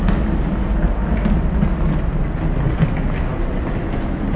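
Outdoor city street ambience: a steady low rumble, with faint light ticks scattered through it.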